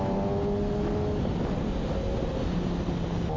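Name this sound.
motorcycle engine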